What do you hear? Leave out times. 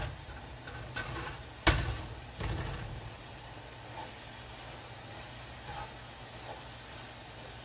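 Ground beef frying in a pan, a steady sizzling hiss, with scattered short knocks and clinks.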